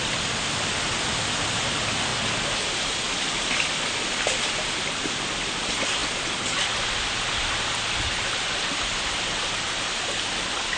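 Steady rushing of a flowing stream, with a few faint ticks here and there.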